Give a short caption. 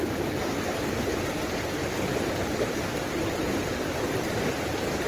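Small, shallow stream running over stones: a steady, even rush of water.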